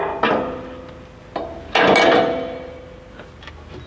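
Steel bull bar mounting bracket clanking against the truck frame and studs as it is fitted: several sharp metallic knocks, each ringing briefly, the loudest about two seconds in.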